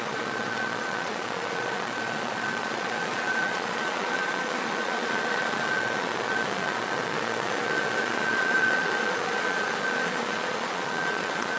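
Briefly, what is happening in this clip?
Steady whir of a parked electric train's rooftop air-conditioning equipment running, with a constant high whine over it.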